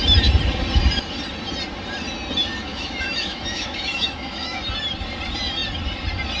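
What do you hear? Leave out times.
A seabird colony calling from the cliffs: many birds at once, a dense chorus of short high calls.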